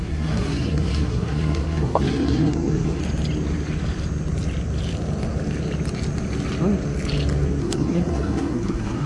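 A small motor running steadily, a low even drone.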